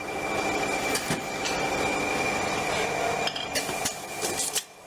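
Hard plastic containers knocking and clinking in the metal tray of a manual tray sealing and cutting machine, then the tray pushed in under the press with a few sharp metal knocks. Under it runs a steady mechanical hum with a thin high whine, which drops away near the end.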